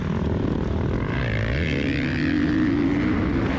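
Motocross bike engine racing under load, close to the onboard camera. The pitch wavers and dips, then climbs and holds higher from about two seconds in as the rider gets on the throttle.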